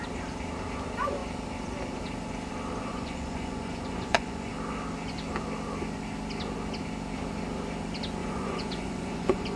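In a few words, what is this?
animal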